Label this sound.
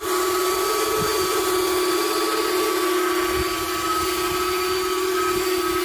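window cleaning robot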